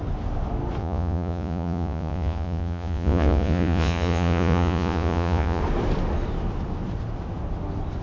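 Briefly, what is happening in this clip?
Outdoor street noise.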